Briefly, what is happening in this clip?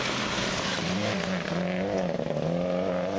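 Subaru Impreza rally car's flat-four engine working through a gravel hairpin.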